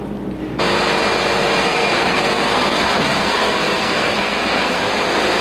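Vacuum cleaner running, a steady rushing hiss with a thin high whine, coming in abruptly about half a second in.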